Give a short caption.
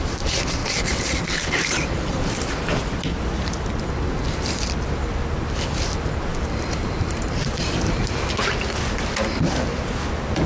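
Fillet knife slicing through panfish skin and scales and scraping on a plastic cutting board: irregular rasping scrapes and sharp ticks, in spells with pauses between.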